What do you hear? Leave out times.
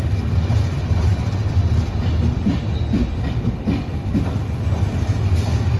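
Regional push-pull train of Vivalto double-deck coaches, pushed by an E464 electric locomotive, running into the platform.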